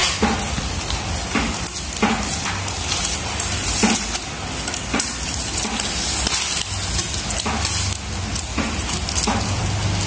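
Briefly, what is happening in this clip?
Clear plastic wrapping crinkling and rustling as plastic-wrapped rolls are picked up and handled, a continuous run of irregular crackles.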